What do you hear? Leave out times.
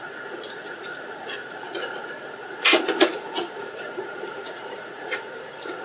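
Scattered knocks and clicks of an MDF spoilboard being handled and fitted against a CNC router's aluminium frame, over a faint steady hum.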